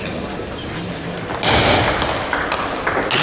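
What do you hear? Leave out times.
Table tennis rally: the ball clicks off rackets and table in quick, uneven succession, many hits leaving a short high ping.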